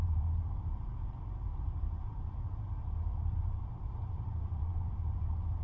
Utena, Lithuania, dam's construction
little half "hidden" river (main part is underground). small dam and some metallic details. geophone drone recording.